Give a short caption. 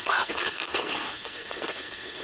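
Wet lip smacks and mouth clicks of someone eating a cooked duck egg.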